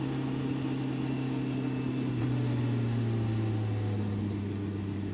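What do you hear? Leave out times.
Honda CBR650F's inline-four engine under way.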